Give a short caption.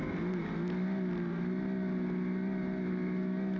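Winged 410 sprint car's V8 engine at racing speed, heard from inside the cockpit.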